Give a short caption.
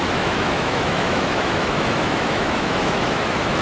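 Steady, loud rush of a waterfall close up: falling and churning white water, an even hiss across all pitches with no change in level.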